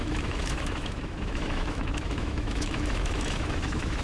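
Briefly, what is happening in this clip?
Mountain bike ride noise on a bike-mounted or body-mounted action camera: steady low wind buffeting and rumble, with frequent clicks and rattles from the tyres and bike over the dirt and gravel trail.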